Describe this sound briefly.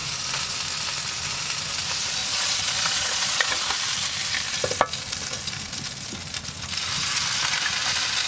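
A wide-bladed knife shredding a head of iceberg lettuce on a wooden board.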